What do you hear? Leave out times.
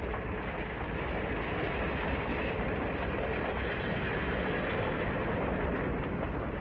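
Train rolling along the track: a steady, dense rumble and rattle of the cars with no horn.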